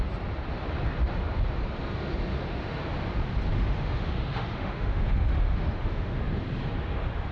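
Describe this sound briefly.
The jet engines of a Singapore Airlines Cargo Boeing 747-412F during touchdown and landing rollout: a loud, steady rush over a deep rumble.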